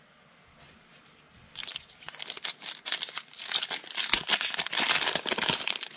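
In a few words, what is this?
foil wrapper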